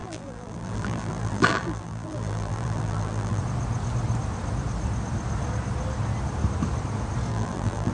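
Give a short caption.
Four loud, sharp clattering knocks spaced irregularly over a steady low hum, typical of a stunt scooter hitting concrete.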